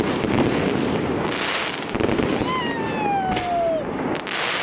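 Fireworks display: aerial shells bursting with loud bangs and dense crackling, with a loud burst about half a second in and another a little past two seconds. Midway a whistle slides down in pitch for over a second.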